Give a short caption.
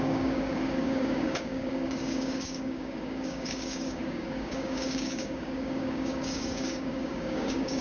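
Steady electrical hum from a CO2 flux-cored (FCAW) welding machine, with several short crackling arc bursts as steel plates are tack-welded.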